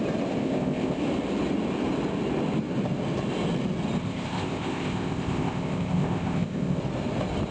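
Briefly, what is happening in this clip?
NS intercity coaches and their pushing 1700-class electric locomotive rolling past, braking as the train arrives: a steady heavy rumble of wheels on rail.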